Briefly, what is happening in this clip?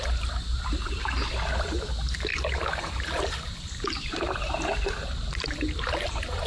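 Kayak paddle strokes: irregular splashes and water trickling off the paddle blades as the kayak moves along a slow river.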